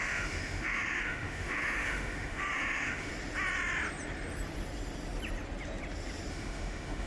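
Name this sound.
crow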